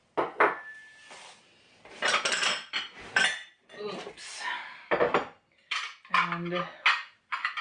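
Pressed-glass serving dishes clinking and knocking against each other as a stack of them is lifted out of a cardboard box, one strike ringing briefly, with rustling as a hand rummages in the box.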